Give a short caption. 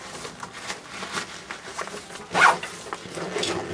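Zipper on a Shimoda Designs Explore v2 30 backpack being pulled several times in short strokes.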